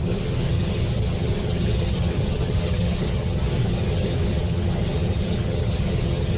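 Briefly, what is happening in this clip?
Spray-booth ventilation running with a steady low hum, under the hiss of a compressed-air spray gun spraying glass coating.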